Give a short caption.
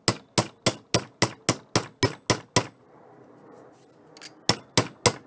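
Hammer tapping a new steel roll pin home, metal on metal, to retain the cross pin of a Spartan locker in a Dana 44 differential carrier.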